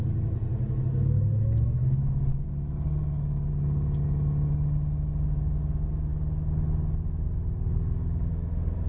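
Plymouth Duster's 318 V8 engine heard from inside the cabin, rising in pitch as the car accelerates, then dropping in revs about two seconds in as the transmission shifts up, before settling into a steady cruise.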